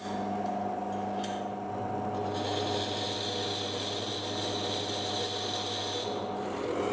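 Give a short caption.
Bench drill press motor running steadily while the bit cuts into a metal workpiece held in a vise.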